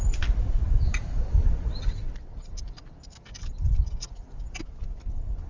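Small metallic clicks and clinks as metal parts are set into the jaws of a steel bench vise and handled with pliers, most frequent in the second half, with one sharper click near the end. Underneath is a low, uneven rumble of wind on the microphone.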